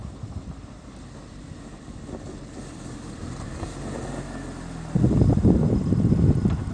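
Small Fiat Cinquecento hatchback's engine running as the car drives over snow toward the microphone, slowly growing louder. About four and a half seconds in, a much louder rough low rumble takes over close to the microphone.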